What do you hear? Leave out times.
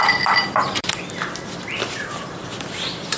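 A thin stick stirring and tapping inside a small metal cup.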